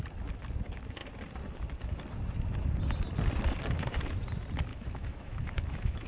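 Mountain bike ridden fast down a rough trail: wind rumbling on the camera's microphone, with a string of knocks and clatters from the tyres and bike over the bumpy ground, and a short burst of hiss about three and a half seconds in.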